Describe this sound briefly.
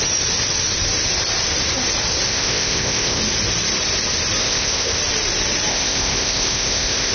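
Ornamental fountain's row of vertical water jets splashing back down into a shallow pool: a steady, bright rush of falling water.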